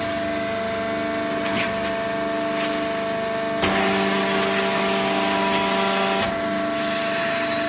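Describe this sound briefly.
Fully automatic horizontal hydraulic cardboard baler running, a steady machine drone with several steady tones that shift in pitch, and scattered clicks.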